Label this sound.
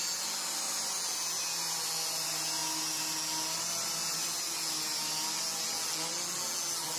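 angle grinder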